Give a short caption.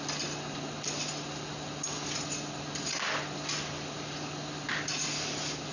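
Iron rod and tools clinking and scraping in a coal forge fire as the fire is worked, in irregular sharp metallic clicks.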